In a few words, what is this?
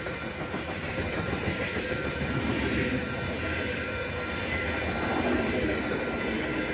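freight train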